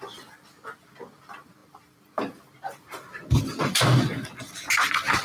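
People moving about a classroom: footsteps, clothing and bag rustle and small knocks on desks, with a loud thump about four seconds in and a close, dense rustling clatter near the end.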